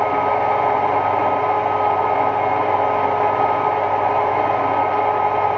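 Metal lathe running steadily, its chuck spinning a brass blank while the cutter takes a light skim pass. A steady machine hum with a few held tones.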